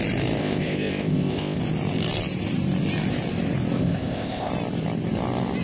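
Dirt bike engines running and revving, the pitch rising and falling as the throttle is worked.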